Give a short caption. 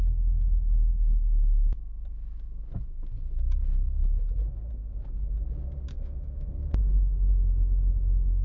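Low rumble inside a moving car's cabin, road and engine noise, with a few sharp clicks.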